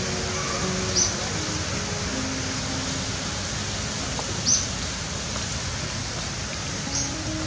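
Outdoor ambience: a steady hiss of background noise, with a short, high chirp from a small creature three times, a few seconds apart.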